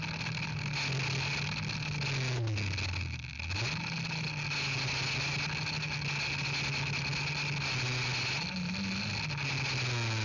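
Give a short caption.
Snowmobile engine running under throttle, recorded from the rider's seat.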